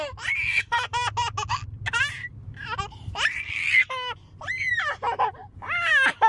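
A young child laughing in rapid, high-pitched bursts close to the microphone, over the steady low rumble of a car's cabin.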